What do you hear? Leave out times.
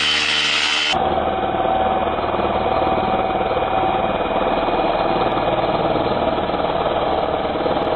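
Electric RC helicopter on Flywing FW450 V3 mechanics in flight: a steady whine from its brushless motor and drive with the two-blade main rotor.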